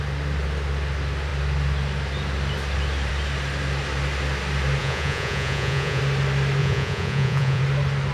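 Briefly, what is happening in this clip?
Motor vehicle engine running with road noise.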